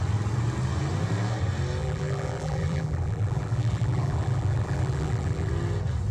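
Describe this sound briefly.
Several demolition-derby cars' V8 engines running hard and revving, their pitch rising and falling repeatedly as the cars push and ram into each other.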